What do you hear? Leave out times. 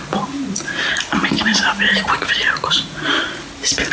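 A young man talking in a whisper, close to the microphone, with only a little voice showing through.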